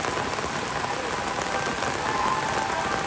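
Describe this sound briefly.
Heavy rain falling steadily on wet stone paving, an even downpour hiss that keeps up without letting off.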